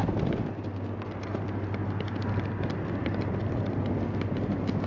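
Footsteps knocking on the wooden plank deck of a suspension bridge: many irregular knocks over a steady low rumble.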